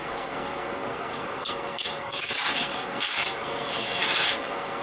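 A camera strap being undone by hand: about five short scratchy rips and rustles in a row, over a faint steady hum.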